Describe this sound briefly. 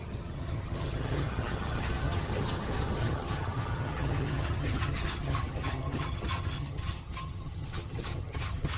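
Duewag VT628 diesel multiple unit passing close by and moving away, its diesel engine rumbling and its wheels clicking over the rail joints.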